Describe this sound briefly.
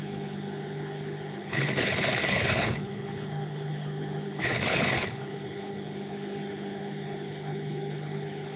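Industrial lockstitch sewing machine stitching a collar onto a shirt neckline in four short runs.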